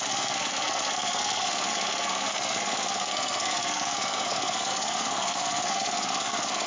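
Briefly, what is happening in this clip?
Chinese D30 single-cylinder diesel engine of a paddy water-channel cutting machine running steadily under load as it churns through a flooded rice field.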